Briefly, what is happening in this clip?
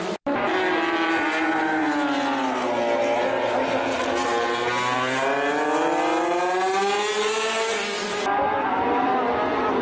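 Two Honda MotoGP racing motorcycles at speed, their engines revving up and down through the corners, the pitch rising and falling again and again.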